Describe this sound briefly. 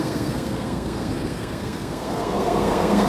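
Street traffic: an electric low-floor tram running along street track.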